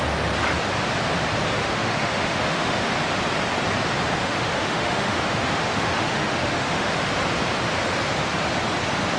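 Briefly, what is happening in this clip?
Gullfoss waterfall: a steady, unbroken rush of heavy falling and churning water.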